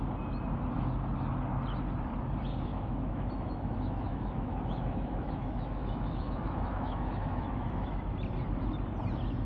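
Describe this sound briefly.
Two DC-class diesel-electric locomotives running with a steady drone as they slowly haul a loaded log train, with birds chirping throughout.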